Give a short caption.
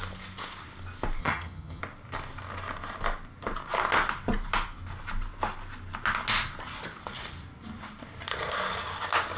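Trading-card box and its packaging handled and opened by hand: cardboard and wrappers crinkling and tearing in short stretches, among many sharp clicks and taps as packaging and card cases are set down.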